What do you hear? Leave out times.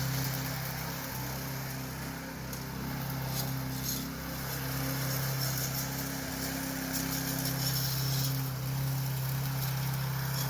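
Poulan lawn mower engine being pull-started.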